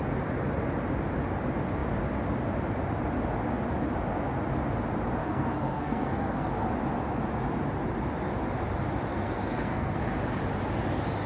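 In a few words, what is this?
road traffic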